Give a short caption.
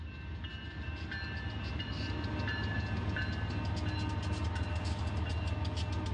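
BNSF diesel freight train rolling through a grade crossing.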